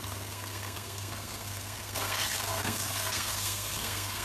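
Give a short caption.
Sauces and sliced onion sizzling in a hot granite-coated wok.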